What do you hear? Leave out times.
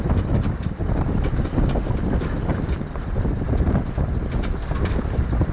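Vehicle driving over a rough gravel road: a steady low rumble of tyres and wind, with frequent quick clicks and knocks from stones and rattling parts.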